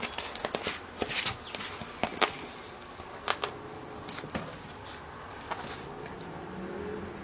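Bichon Frise puppy scrabbling on a hard floor while tugging and flipping a woven rug: irregular clicks, scuffs and scrapes of paws and rug against the tiles.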